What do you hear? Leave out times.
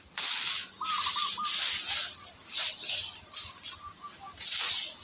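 Irregular rustling swishes and scrapes of leaf litter and brush as a man works bent over at the forest floor.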